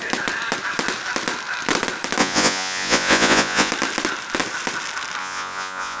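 Fireworks going off: a fast, irregular run of sharp bangs and crackles, several a second, that thins out and stops about four and a half seconds in.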